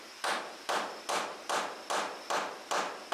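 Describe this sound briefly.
A hammer nailing wooden wall boards.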